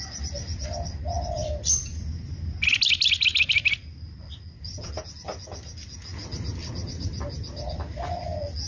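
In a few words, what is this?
songbird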